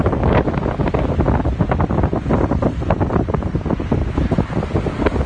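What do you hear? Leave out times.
Wind buffeting the microphone in uneven gusts, over the rush of breaking ocean surf.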